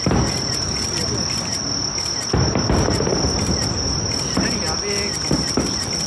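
Distant firework shells bursting: a string of about seven sharp booms, the loudest about a quarter second in and near three seconds in. Under them runs the steady high-pitched drone of night insects.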